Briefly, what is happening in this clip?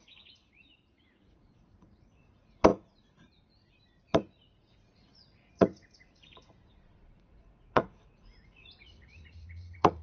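Cleaver chopping the claws off raw chicken feet against a wooden chopping board.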